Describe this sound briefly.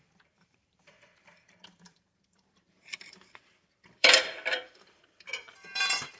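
Scattered light metallic ticks and clicks.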